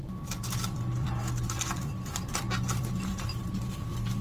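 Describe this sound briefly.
Plastic cling film crinkling and crackling in irregular bursts as it is handled and peeled off a bowl.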